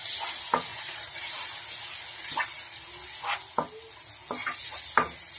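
Onion masala sizzling in hot oil in a non-stick frying pan as tomato sauce is poured in. A steady high hiss, with about seven short scrapes and knocks against the pan.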